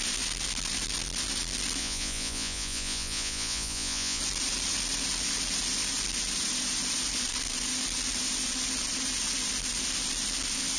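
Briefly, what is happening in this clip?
Onboard sound of an enduro racing kart at speed: its Briggs & Stratton Animal single-cylinder four-stroke engine running hard near full throttle, its pitch dipping and picking up again through the lap, under heavy wind rush on the camera.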